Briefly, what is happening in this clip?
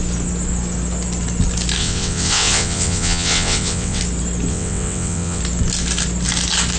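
Foil wrappers of Topps Stadium Club baseball card packs being torn open and crinkled by hand, one pack after another, in short irregular rips.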